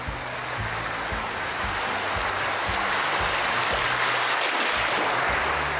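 Sea waves washing in: a hiss of moving water that builds to a peak about five seconds in and then eases off.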